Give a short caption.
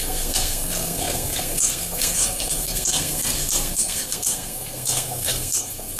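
Metal spoon stirring and scraping in an aluminium kadai while cumin seeds, black peppercorns and cashews fry in hot ghee for a tempering. A low sizzle runs under many sharp, irregular clicks and pops.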